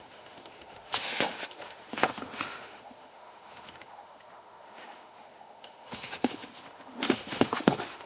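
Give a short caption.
Paper pages of a printed manual being handled and turned: several short bursts of rustling and crinkling.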